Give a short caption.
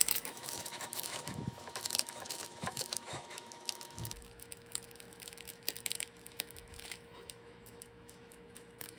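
Table knife and fork sawing through the crisp, air-fryer-toasted crust of a corn-filled bagel.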